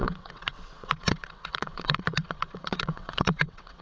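Rain falling, with single drops striking close to the microphone as many irregular, sharp taps a second.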